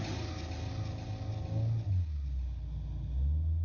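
Motorboat engine running under load with a deep, steady drone that steps up in pitch about two seconds in and again near the end as the throttle is opened. Rushing water and wind hiss fade in the first half.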